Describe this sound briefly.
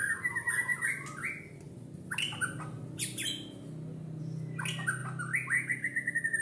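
White-rumped shama singing.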